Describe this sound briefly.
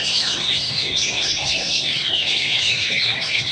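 Oriental magpie-robin (kacer) singing a fast, unbroken stream of varied whistles and chirps.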